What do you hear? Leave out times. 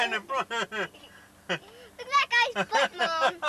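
Indistinct talking inside a car, in short stretches, some of it in a high voice, over a faint steady low hum.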